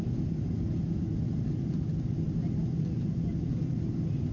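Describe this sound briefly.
Steady low rumble of an airliner's jet engines and airflow, heard inside the passenger cabin.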